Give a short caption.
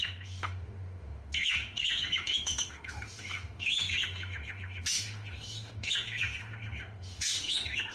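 Budgerigar chirping.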